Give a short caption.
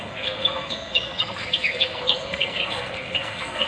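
A chorus of many small birds chirping and twittering together, with dense short calls overlapping, over a steady hum.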